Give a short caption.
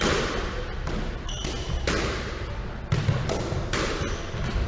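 A squash rally.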